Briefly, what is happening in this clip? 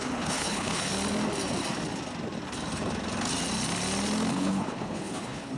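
Volvo BM 642 wheel loader's diesel engine running.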